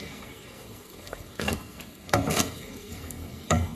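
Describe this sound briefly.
Cornstarch-coated eggplant slices frying in oil in a pan, with several sharp clicks of metal tongs against the pan and plate as crisp pieces are lifted out.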